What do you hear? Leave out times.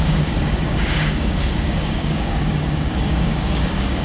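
Loaded autorack freight train rolling past with a steady rumble.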